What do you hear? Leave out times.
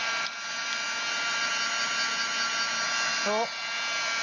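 Handheld heat embossing tool blowing steadily, a continuous fan whir with a steady hum, as it melts black embossing powder on a stamped sentiment.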